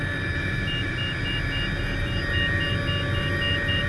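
MD 500 turbine helicopter running on the ground, heard from inside the cockpit: a steady rotor and engine drone with a whine. From about a second in, a cockpit tone beeps about three to four times a second.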